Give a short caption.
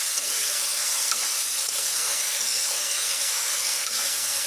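Sliced bitter gourd frying in hot oil in an iron kadhai while it is stirred with a metal spoon: a loud, steady sizzle from the freshly added wet slices.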